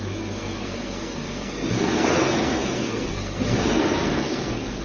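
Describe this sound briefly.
1989 Austin Mini 30's standard 998cc A-series four-cylinder engine, with its standard exhaust, heard from the front of the car. It idles and is revved in short blips.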